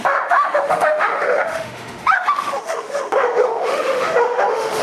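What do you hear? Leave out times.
Dogs barking repeatedly and aggressively during bite-sleeve protection training.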